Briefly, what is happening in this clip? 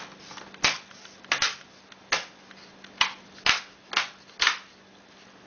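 Plastic screen bezel of a Dell Inspiron 15 5547 laptop being pressed back onto the lid, its clips snapping into place one after another: about a dozen sharp clicks at uneven intervals.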